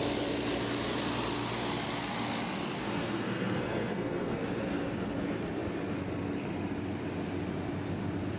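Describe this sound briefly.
Engines of a line of vintage farm tractors running steadily as they drive past one after another, the engine note changing as each tractor goes by.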